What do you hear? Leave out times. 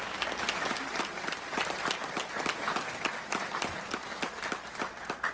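Audience applauding.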